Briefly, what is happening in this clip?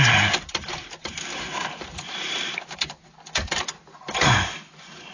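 Plastic dash trim of a 1992 Toyota Corolla being worked loose and handled by hand, with scattered clicks, knocks and rubbing.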